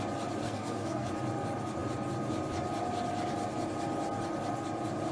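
Spiral dough mixer running steadily at a raised speed, its motor giving a steady whine while the spiral hook kneads pizza dough around the steel bowl.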